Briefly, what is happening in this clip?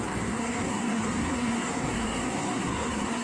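Light dump truck's engine running steadily while its hydraulic hoist raises the tipper bed and dumps a load of soil.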